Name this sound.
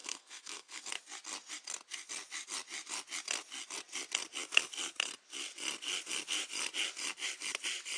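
hand saw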